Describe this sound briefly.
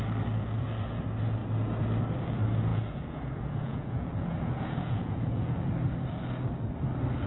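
A fighter jet's engine noise from a distant pass, a steady loud rush.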